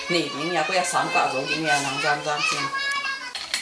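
Speech: a woman and a girl talking in Zomi, with a couple of short clicks near the end.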